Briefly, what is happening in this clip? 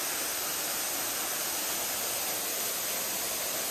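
Waterfall rushing steadily, a dense, unbroken wash of falling water.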